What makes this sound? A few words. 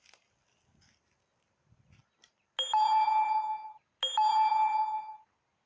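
ding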